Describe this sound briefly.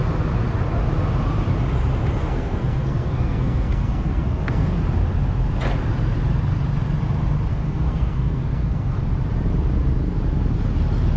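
Steady rumble of road traffic.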